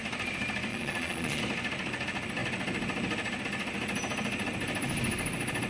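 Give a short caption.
Vertical milling machine running with a fly cutter taking an interrupted cut across a steel hydraulic shaft to mill wrench flats: a steady rapid chatter of the single cutting tip striking the metal, with a thin high whine over it.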